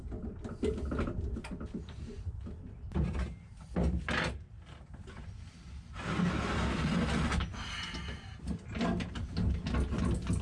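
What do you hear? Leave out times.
Benchtop drill press running and drilling a hole.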